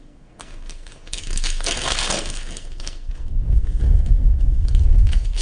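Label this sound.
foil wrapper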